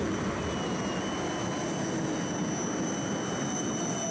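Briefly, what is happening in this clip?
Tram running on its rails, heard from inside.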